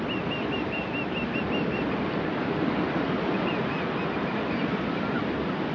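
A bird calling in a fast run of short, high notes, about five or six a second, that stops about one and a half seconds in, with a few fainter notes a second or so later. A steady wash of noise lies under it.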